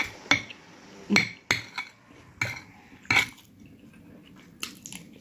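Metal spoon clinking and scraping against a ceramic plate while scooping rice and beans, about eight short irregular clinks.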